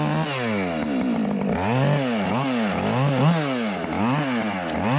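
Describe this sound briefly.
Petrol chainsaw bucking a felled spruce trunk.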